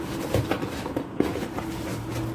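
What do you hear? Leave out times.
Hands rubbing and packing coarse rock salt onto raw beef fillet in a plastic container: a soft gritty scrunching of salt grains, with scattered light clicks as the meat and hands touch the container.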